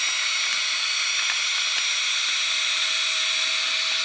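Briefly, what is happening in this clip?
AeroGoGo Giga Pump 4.0 compact electric air pump running steadily with a high fan whine as it inflates an air mattress.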